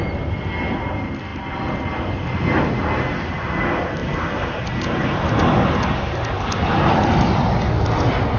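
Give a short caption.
Airplane flying overhead.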